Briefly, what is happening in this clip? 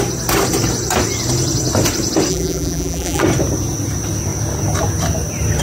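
A steady high-pitched insect drone, with scattered sharp clicks and knocks from hands and tools on the ladder and metal roof.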